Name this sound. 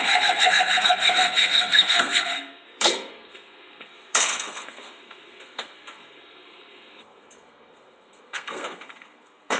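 saw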